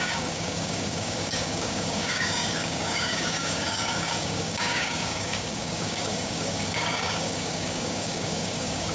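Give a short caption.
Sliced onions sizzling in oil in a stainless steel skillet, stirred with a metal slotted spoon that scrapes and clinks against the pan.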